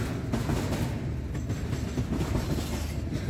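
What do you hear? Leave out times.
Freight train passing.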